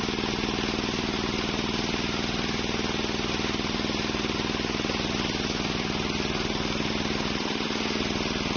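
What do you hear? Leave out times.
Homemade table circular saw running steadily, its large blade ripping logs of waru wood.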